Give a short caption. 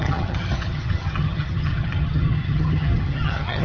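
Distant, indistinct voices over a low wind rumble on the microphone.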